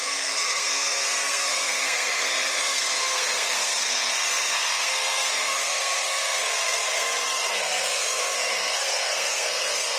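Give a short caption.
Light super stock pulling tractor's turbocharged diesel engine running flat out under the load of the sled.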